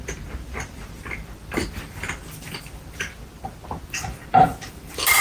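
Mostly quiet, with faint scattered clicks, then a sharper clink of a metal fork against a ceramic plate about four and a half seconds in as it cuts down through a slice of pie, followed by a short hiss.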